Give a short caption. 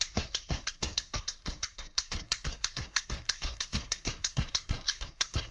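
Jaccard 48-blade spring-loaded meat tenderizer jabbed rapidly and repeatedly into a steak on a plastic cutting board.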